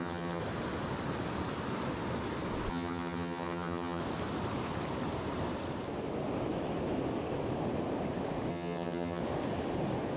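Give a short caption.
Steady rushing of a fast mountain stream running over rocks in whitewater, close to the microphone.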